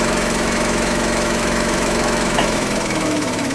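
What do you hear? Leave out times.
Reel-to-reel film projector running steadily.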